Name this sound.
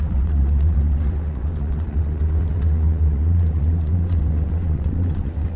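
truck engine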